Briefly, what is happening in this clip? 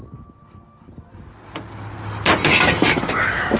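Plates and cutlery clinking and knocking on a glass-topped patio table.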